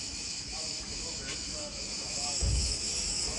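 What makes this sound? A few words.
cicada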